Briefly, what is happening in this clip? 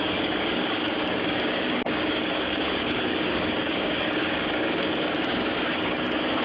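Light aircraft's engine and propeller heard inside the cabin in flight: a loud, steady drone.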